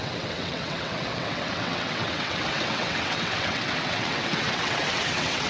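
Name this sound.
river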